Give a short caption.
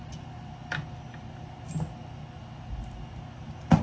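Ventilation fan running with a steady hum, under irregular sharp clicks, knocks and clatters of scrap parts being handled.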